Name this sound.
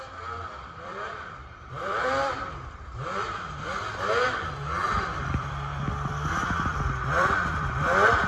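snowmobile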